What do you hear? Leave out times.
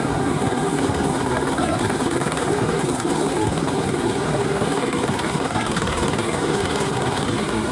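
Engine of a wooden fishing boat running steadily under way, a continuous even drone.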